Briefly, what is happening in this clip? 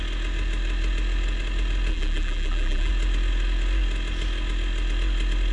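Dirt bike engine idling steadily.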